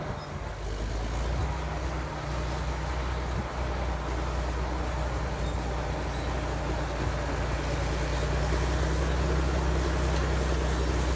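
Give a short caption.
1979 Caterpillar D8K crawler dozer's diesel engine running hard while pushing a blade-load of dirt.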